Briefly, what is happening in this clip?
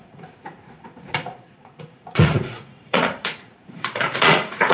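Screwdriver turning out screws from the plastic base of a Snapple mixer grinder, with irregular clicks, scrapes and knocks as the plastic housing is handled and taken apart.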